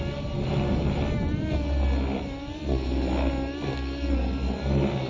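Align T-REX 600N radio-controlled helicopter in flight: its O.S. MAX-55HZ-R two-stroke glow engine, fitted with an MS55-3D ZERO.SP muffler, and its rotors, with the engine note rising and falling again and again as it manoeuvres.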